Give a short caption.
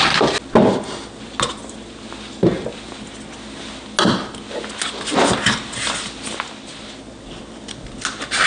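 Dried grains, sorghum among them, poured into glass jars in two long pours, a loud rattling rush of grain on glass. Sharp knocks and clinks follow as the filled jars and their lids are handled. A few faint bird chirps come before the pouring.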